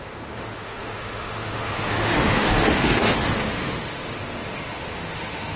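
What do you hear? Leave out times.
A road vehicle's engine pulls away and climbs in pitch through three gears.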